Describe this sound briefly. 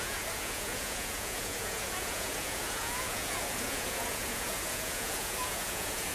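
Heavy rain pouring steadily as a dense hiss, with people's voices chattering under it.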